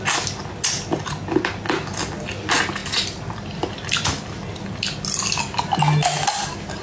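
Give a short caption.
Close-miked eating of spiced shellfish claws: repeated sharp cracks and crunches of shell being bitten and pulled apart, with wet chewing between them.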